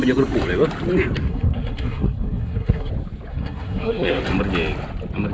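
Gusty wind rumbling on the microphone over the wash of the sea around a small open fishing boat, with men's voices calling out near the start and again about four seconds in.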